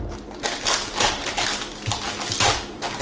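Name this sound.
card pack wrapper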